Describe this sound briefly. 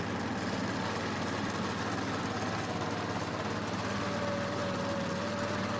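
A small engine running steadily.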